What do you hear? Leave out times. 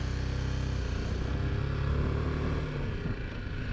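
BMW G310GS single-cylinder engine running under way as the motorcycle is ridden. Its note is steady.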